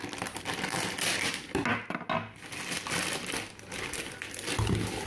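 Plastic bag of frozen spinach crinkling and rustling as it is handled and emptied into a pot, with sharp crackles, loudest between about a half and two seconds in.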